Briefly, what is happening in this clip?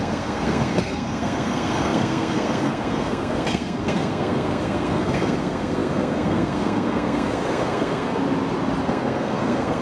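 Union Pacific freight train's cars rolling past close by.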